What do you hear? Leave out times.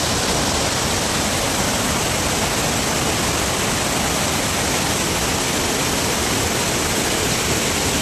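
Waterfall in full spate and the churning water below it: a steady rush of water.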